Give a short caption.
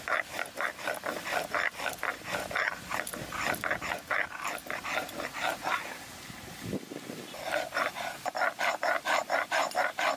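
Stone roller rasping back and forth on a flat stone grinding slab (shil-nora), grinding dried red chillies into a wet paste.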